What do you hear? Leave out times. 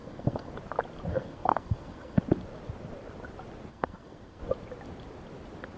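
Underwater ambience recorded from a submerged camera.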